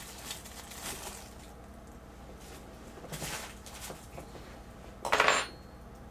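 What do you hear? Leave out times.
Handling noises on a work table: a few irregular light clinks and knocks of small objects being moved.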